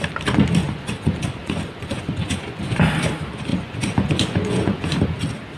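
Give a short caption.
Screwdriver tip clicking and scraping against the metal carbon-brush holder of a vacuum cleaner motor while the carbon brushes are pried out: irregular light clicks, with a few sharper knocks.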